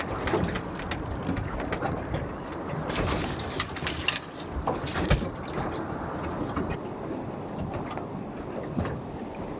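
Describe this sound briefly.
Wind buffeting the microphone and water slapping against a small aluminium boat's hull, with scattered knocks.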